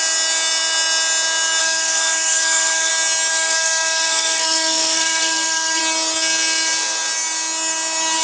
Sound effects > Objects / House appliances
TOOLPowr-Samsung Galaxy Smartphone, CU Saw, Paddle, Start, Cut Wall, Buzz, Turn Off Nicholas Judy TDC
A paddle saw starting, cutting wall and turning off.